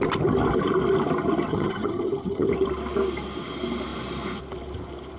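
A scuba diver breathing through a regulator, heard underwater. Exhaled bubbles gurgle for the first three seconds. About three seconds in comes a steady hiss of inhaled air through the demand valve, which cuts off suddenly about a second and a half later.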